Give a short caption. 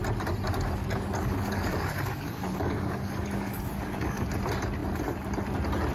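Autocar WX garbage truck's diesel engine and Heil PowerTrak rear-loader hydraulics running while the packer cycles.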